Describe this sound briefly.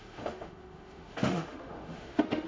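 Cardboard shipping box being handled: flaps scraping and rustling as a rigid gift box is worked loose and lifted out.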